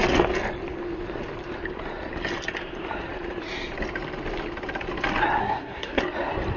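Voltbike Enduro electric mountain bike's motor whining at a steady pitch under pedal assist, over the rumble of tyres on a bumpy dirt trail. The bike rattles, with sharp knocks from the bumps near the start and about five and a half seconds in.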